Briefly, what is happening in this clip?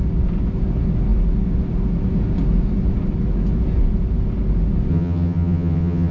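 Airbus A320 cabin noise while taxiing: a steady low rumble of the engines at idle.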